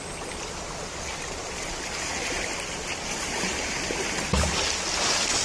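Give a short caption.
Najerilla river flowing steadily over its bed.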